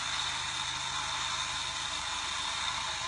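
An off-road 4x4's engine idling steadily with a low, even pulse, under a constant hiss.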